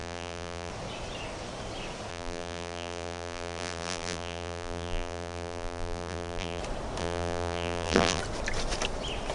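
Birds calling in the open air: a short chirp repeated every second or so over a steady background hiss, a sharper sound about two-thirds through, then a quick run of clicks near the end.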